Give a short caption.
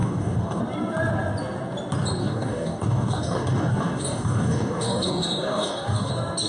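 Basketball game in a gym: a ball bouncing on the court, players' shoes and calls, and spectators talking and shouting, echoing in the hall.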